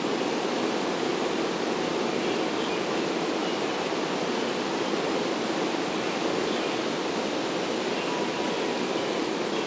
Soundscapes > Nature
Early Morning Windchimes and Birds 51025
Audio recording of sounds taken from my condo's deck. It was a few hours before sunrise and the birds began to chirp. It was also windy so I managed to record a "soup" consisting of bird chirps, wind, and windchimes. Recorded with a Zoom H6 Essential . Edited in AVS Audio editor.